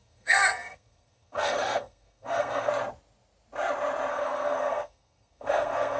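Excalibur Phantom Force chess computer's motorised magnet carriage under the board whirring in a series of short runs, stopping and starting about five times. It is dragging a captured rook off the board.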